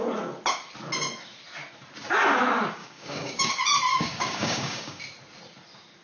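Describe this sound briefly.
Small dogs, a Yorkshire terrier among them, barking and growling as they play-fight.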